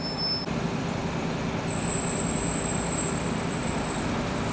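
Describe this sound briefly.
Outdoor city ambience: a steady low hum of traffic with indistinct voices and a few short bird chirps.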